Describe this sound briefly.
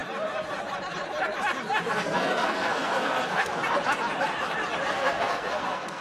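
Studio audience laughing steadily.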